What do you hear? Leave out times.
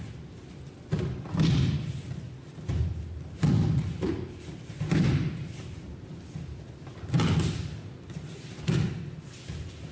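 Children taking aikido breakfalls.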